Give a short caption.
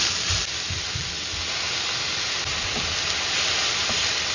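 Julienned carrots, shredded cabbage and green onions sizzling in a hot stainless steel skillet as they are stirred with a wooden spatula.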